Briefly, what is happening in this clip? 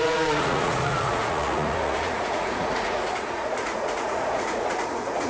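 A passing passenger train's horn sounds as a chord of several steady tones.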